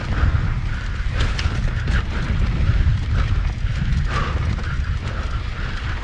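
Mountain bike running fast down a dirt singletrack. Heavy wind rumble on the camera microphone, tyres on dirt, and the bike clattering and clicking over bumps.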